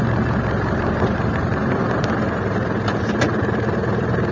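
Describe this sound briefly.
Ragasa truck's engine running at low speed during a slow parking manoeuvre, heard from inside the cab. The steady drone shifts a little in pitch as the truck moves.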